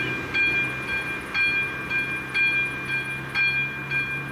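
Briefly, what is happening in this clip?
Level-crossing warning bell ringing at a quick, even rhythm, a bright metallic ding with each strike, while the crossing's warning lights flash: the crossing is closing for an approaching train.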